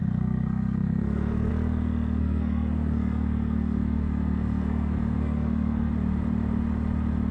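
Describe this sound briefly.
Kymco People scooter's engine running at low riding speed.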